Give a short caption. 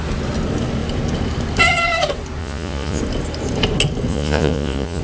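Steady low mechanical hum.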